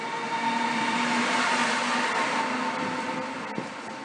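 Siemens ACS64 electric locomotive passing close by at speed while pushing its train: a steady whining tone over the rush of the wheels on the rails, loudest around the middle and easing off near the end as it pulls away.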